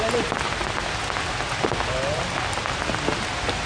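Heavy rain falling on forest foliage: a steady hiss with frequent sharp splats of large drops hitting close by, the loudest about half a second in and just before two seconds.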